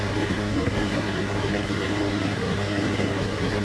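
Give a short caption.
Tecnam P92 Echo Super's piston engine and propeller running steadily at cruise power, heard from inside the cockpit.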